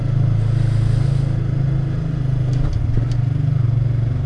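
Motorcycle engine running steadily at low speed while riding, with a couple of light clicks about three seconds in.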